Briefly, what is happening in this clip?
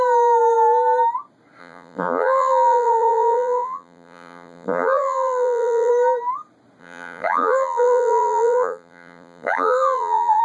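Chihuahua howling.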